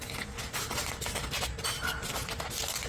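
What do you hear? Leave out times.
Paper tulip cupcake liner crinkling and tearing as it is peeled off a baked mini cheesecake.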